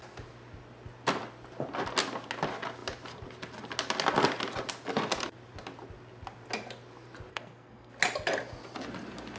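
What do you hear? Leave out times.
Plastic zip-top bag crinkling and rustling as it is handled, with irregular sharp crackles and clicks coming in clusters.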